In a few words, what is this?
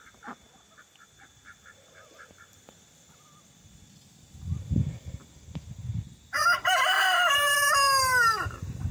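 rooster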